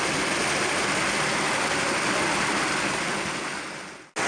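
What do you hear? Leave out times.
Small stream cascading over boulders, water splashing steadily into rocky pools.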